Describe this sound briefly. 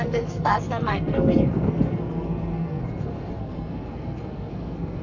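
Inside a moving car: a steady low engine drone with road noise.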